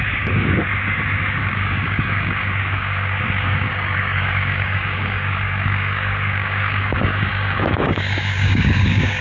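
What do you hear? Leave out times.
Farm tractor diesel engine running steadily under load while pulling a tillage implement through the field, growing slowly louder as it comes closer.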